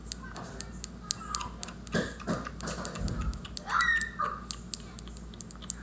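Irregular small sharp clicks and taps, with a brief faint squeal about three and a half seconds in.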